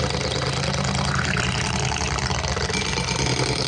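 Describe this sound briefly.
Cordless battery-powered mini electric whisk (5startool Cosy) running with a steady small-motor whine, its stainless steel head whisking beaten eggs in a glass bowl.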